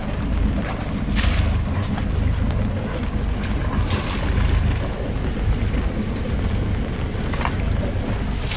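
A sailboat under way through rough swell: wind buffeting the microphone over a steady low rumble, with water rushing past the hull in a few louder surges.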